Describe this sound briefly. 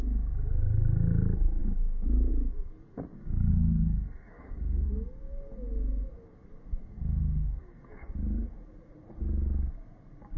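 Wind buffeting the phone's microphone.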